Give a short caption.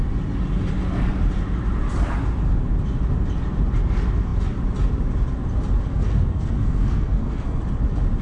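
Steady low rumble of a car driving at road speed, tyre and engine noise heard from inside the cabin.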